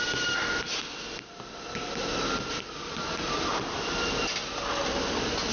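Tire-retreading shop machinery running with a steady noise, irregular clicks and knocks, and a few short high-pitched squeals.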